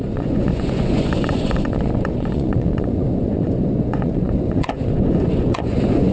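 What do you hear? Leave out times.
ATV driving over snow: a muffled, steady rumble of engine and tyres.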